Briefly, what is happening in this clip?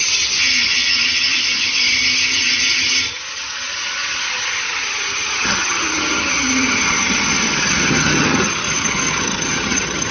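Angle grinder grinding welded sheet steel, its high-pitched whine loud and rough as the disc bites the metal.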